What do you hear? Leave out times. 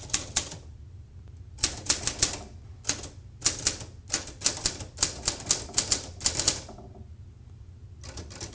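Smith-Corona Silent manual portable typewriter being typed on.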